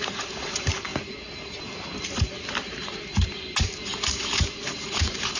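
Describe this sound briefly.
Dry forest litter and plant stems crackling and snapping as they are handled or trodden.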